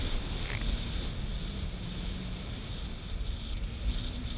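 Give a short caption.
Jet ski engine running at speed, with water and wind rushing past.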